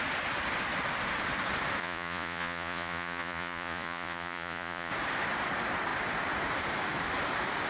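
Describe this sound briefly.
Whitewater rushing and cascading over rocks and fallen branches below a dam at a fishway: a steady, unbroken rush of water.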